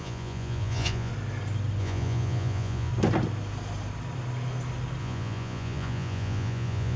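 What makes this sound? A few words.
carburetor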